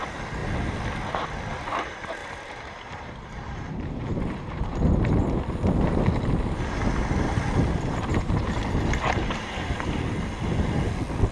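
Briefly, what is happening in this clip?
Wind buffeting the microphone over the rattle and rumble of a Kona Process 134 mountain bike descending a dirt trail, rising and falling in loudness.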